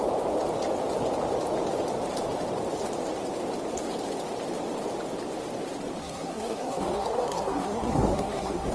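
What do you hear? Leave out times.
Steady heavy rain falling on wet pavement and puddles: a dense, even hiss of drops with scattered individual drop ticks.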